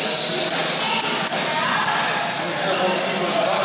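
A few gloved punches smacking on focus mitts, sharp separate hits over the echoing hum and voices of a gym hall.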